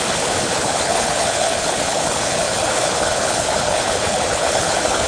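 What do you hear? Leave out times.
1958 Zündapp Bella R154K scooter's single-cylinder two-stroke engine running while being ridden.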